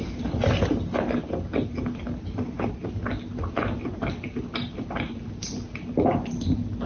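A person chewing and biting a Korean cheese corndog close to the microphone, with many small irregular mouth clicks and smacks.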